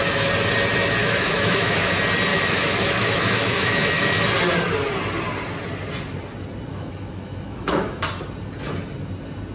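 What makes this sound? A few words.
electric motor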